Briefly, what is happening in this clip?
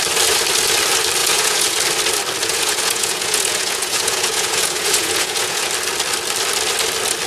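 Steady rain pattering down, a dense even hiss of drops heard from inside a wooden booth.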